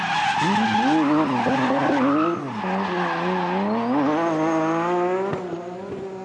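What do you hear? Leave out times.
BMW E36 drift cars' engines revving up and down hard, with tyres skidding and squealing.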